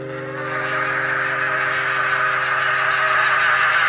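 Blues-rock band recording: a held electric guitar chord rings out steadily while a hissing wash swells up under it and stays.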